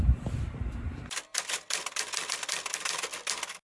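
Typewriter key clacks, about fifteen quick irregular strikes starting a little over a second in and stopping suddenly near the end. Before them, a low rumble that cuts off abruptly.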